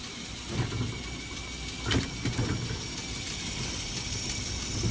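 An old streetcar's steel wheels rolling slowly over a new track switch, with several sharp metallic clanks as the wheels cross the switch rails, the loudest a little after one and a half seconds in, over a steady low rumble.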